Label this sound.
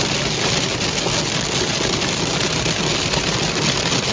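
rain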